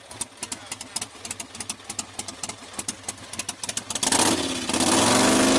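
Racing riding lawnmower's engine idling with a fast, uneven ticking, then revved hard about three and a half seconds in, jumping to very loud with its pitch rising and falling.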